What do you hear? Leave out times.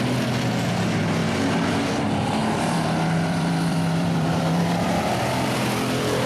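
Several Rusty Bolt class dirt-track stock cars racing, their engines running loud and overlapping, the pitches rising and falling as the cars go around the track.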